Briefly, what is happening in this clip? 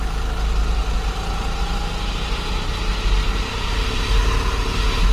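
Go-kart engine running under the driver, its pitch rising and falling as it speeds up along the straights and slows for the corners, over a heavy low rumble.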